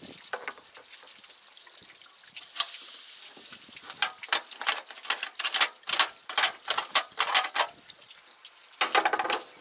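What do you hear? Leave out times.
Liquid running through a ribbed hose into a pesticide sprayer's tank, with frequent clicks and knocks from the hose and fittings being handled.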